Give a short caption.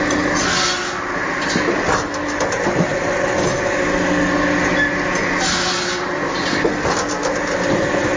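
Japa 700 circular-saw firewood processor, PTO-driven by an electric three-phase power pack, running through its cut-and-split cycle on sycamore logs.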